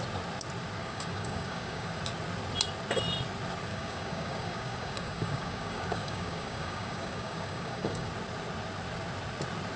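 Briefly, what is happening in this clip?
Scattered sharp clicks and taps of plastic and metal parts as a Samsung Galaxy J2 2018 smartphone is opened up and its board handled, over a steady background hum. A few brief high double chirps sound at intervals.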